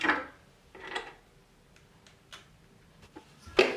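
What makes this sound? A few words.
plastic bag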